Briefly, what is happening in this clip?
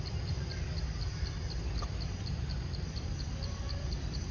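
Outdoor ambience: a steady low rumble.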